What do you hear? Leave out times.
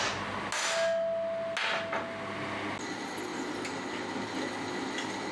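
Three hammer blows on a center punch marking steel plates, the last two leaving the plate ringing with a clear tone.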